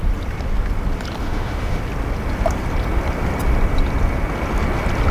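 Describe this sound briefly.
Wind buffeting the microphone over the distant rumble of a jet airliner.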